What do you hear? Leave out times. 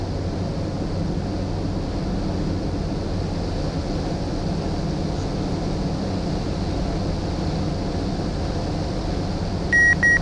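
Cessna 208B Caravan's Pratt & Whitney PT6 turboprop engine and propeller droning steadily in the cockpit on final approach.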